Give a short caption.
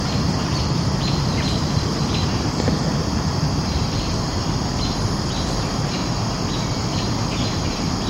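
Steady high chorus of crickets.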